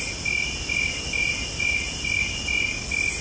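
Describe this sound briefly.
Night chorus of crickets and bush crickets.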